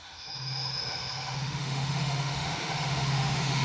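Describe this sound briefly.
WDP4D diesel locomotive's 16-cylinder two-stroke EMD engine running under power as the train approaches, growing steadily louder, with the rising rumble of the train on the rails beneath it.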